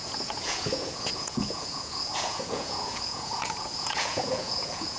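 Steady, high-pitched chorus of rainforest insects, with a few sharp clicks scattered through it.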